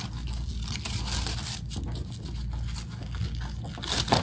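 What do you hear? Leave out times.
Hook-and-loop (Velcro) straps on a walking boot being pulled open and pressed shut.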